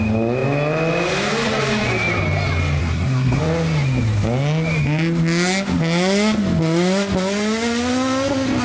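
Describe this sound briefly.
Rally car engines at full throttle through a hairpin: a Ford Fiesta rally car accelerates out of the corner and away, its revs climbing and dropping with each gear change, with a short tyre squeal.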